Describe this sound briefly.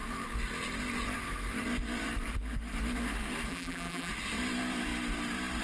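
A 250 cc enduro dirt bike's engine revving up and down under load while climbing a rocky trail, its pitch rising and falling constantly, with wind buffeting the helmet-mounted microphone.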